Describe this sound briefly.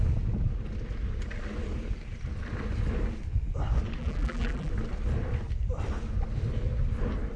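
Mountain bike rolling fast down a dirt singletrack: a steady low rumble of wind buffeting the microphone and knobby tyres on the dirt, broken by frequent thumps and rattles as the bike hits bumps and rocks.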